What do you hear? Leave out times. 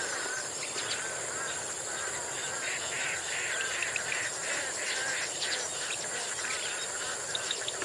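A flock of domestic laying ducks quacking throughout, many short calls overlapping. A steady high insect drone runs underneath.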